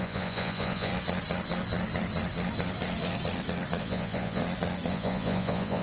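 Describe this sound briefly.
Diesel farm tractor engine running hard under load while pulling a weighted sled, with a steady engine note and a fast, regular pulsing.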